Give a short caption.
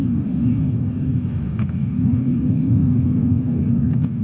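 Motorcycle engine running steadily at cruising speed.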